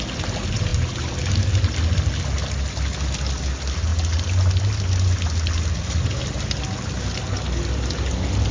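Tiered ornamental fountain, its water falling steadily from the upper basin into the pool below in a continuous splashing, over a steady low rumble.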